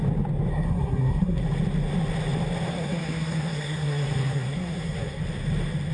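Engine of a 2011 Subaru WRX, its 2.5-litre turbocharged flat-four, running steadily under load as the car drives a gravel rally course, mixed with road and wind noise.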